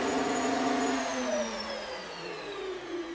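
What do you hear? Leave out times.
Router in a router table running with its dovetail bit.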